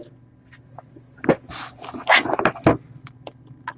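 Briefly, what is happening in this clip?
Hands opening a factory-sealed 2013-14 Upper Deck The Cup tin box of hockey cards: irregular scrapes, crackles and sharp clicks as the sealed tin is worked open, the inner box pulled out and the stack of cards set on the table.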